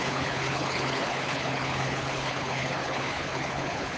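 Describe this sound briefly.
HO scale model passenger train running past: a steady electric-motor hum with the rumble of its wheels on the rails.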